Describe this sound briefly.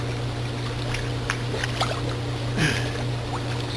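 Swimming-pool water splashing and lapping as people swim, in small scattered splashes over a steady low hum.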